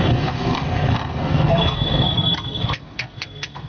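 Street traffic: a motor vehicle engine running with a steady low hum, and a high steady tone heard at times. The sound drops abruptly about three seconds in, leaving a few sharp clicks.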